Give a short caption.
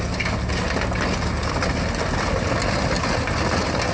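An engine idling steadily, with scattered crackling and clicking noises over it.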